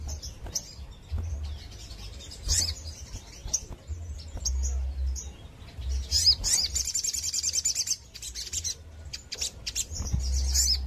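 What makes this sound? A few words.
sunbird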